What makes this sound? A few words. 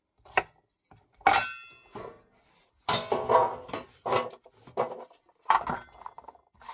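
kitchen chopping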